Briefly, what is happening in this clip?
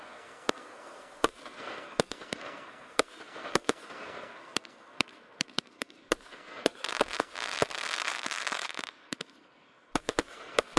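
Piromax Hadron 4-in-1 fireworks cake, a 100-shot battery of 25 mm tubes, firing shot after shot.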